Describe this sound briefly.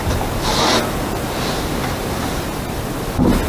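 A wooden sliding barn door being handled on its track.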